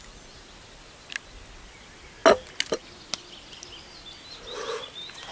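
A sharp knock, then three lighter clicks within the next second, from handling the black camp kettle on its stick pot-hanger over the fire. Faint bird calls behind.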